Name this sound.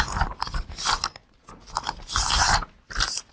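paper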